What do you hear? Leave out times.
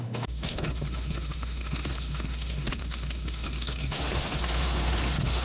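Typing on a keyboard, quick light key clicks.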